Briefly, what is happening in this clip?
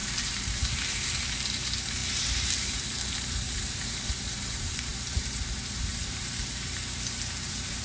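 Blackened chicken breasts sizzling steadily as they sear in a cast-iron ridged grill pan.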